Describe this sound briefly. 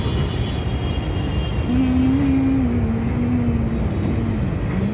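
Steady city road traffic, vehicles passing with horns tooting now and then.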